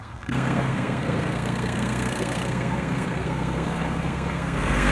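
Farm tractor engine running steadily. It starts suddenly about half a second in and grows louder near the end.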